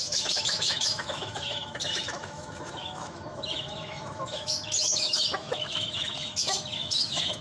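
Birds chirping in repeated short bursts, loudest near the start and about five seconds in, with a hen clucking.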